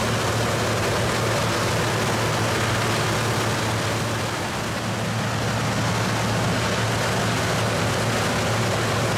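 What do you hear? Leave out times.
Steady engine and machinery noise of a John Deere combine and tractor harvesting corn.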